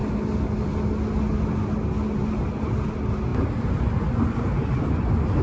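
Jet ski engine running steadily at speed, a loud, even drone with wind rushing over the microphone.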